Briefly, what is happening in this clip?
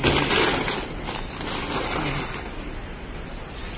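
Insects shrilling in one steady high-pitched note.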